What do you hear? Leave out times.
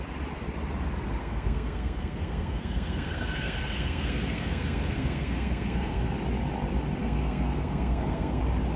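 Steady low rumble of wind buffeting the microphone, mixed with road traffic noise.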